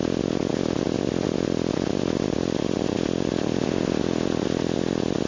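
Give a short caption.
Flex-wing microlight trike's engine idling on the ground with its pusher propeller turning: a steady, even drone.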